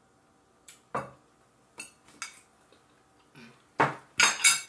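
Scattered clinks and knocks of a ceramic mug and dishes being handled, with a louder cluster of three knocks about four seconds in.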